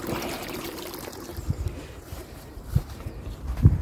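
Water from a pool's solar-heating return pipe trickling and pouring into the pool surface, fading after the first second or so. Two brief low thumps near the end.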